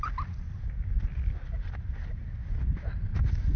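Wind rumbling on the microphone throughout, with a brief high-pitched vocal squeal right at the start.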